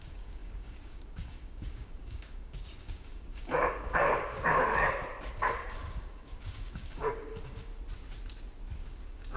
Raindrops from leaves, an owl, footsteps coming close, something´s barking close by - i doubt it´s a dog - could it be a deer?
overnight recording with SD Mixpre II and Lewitt 540s in NOS setup
Mecklenburg-Vorpommern, Deutschland